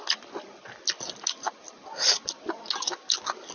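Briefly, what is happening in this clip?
Close-miked eating of fried prawn and fish curry with rice by hand: steady chewing and biting with many sharp, wet mouth clicks and smacks.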